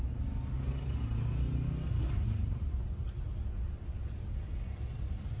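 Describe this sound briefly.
Small Toyota car driving along a street.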